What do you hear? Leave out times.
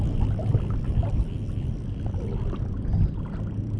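Water lapping and splashing, with wind on the microphone and a steady low hum underneath.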